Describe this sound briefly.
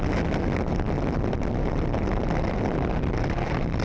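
Snowmobile engine running at a steady pace under way, with wind rushing over the microphone.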